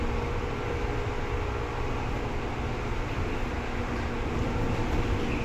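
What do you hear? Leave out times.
Seibu 2000 series electric train running, heard from inside the car over its line breaker: a steady rumble of wheels on rail, with several steady humming tones from the traction equipment.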